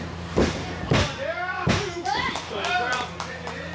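Three sharp thuds on a wrestling ring's canvas within the first two seconds, the second and third the loudest, followed by voices shouting.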